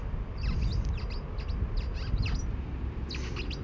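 Birds chirping: short, high, falling notes repeated in little clusters, over a steady low rumble.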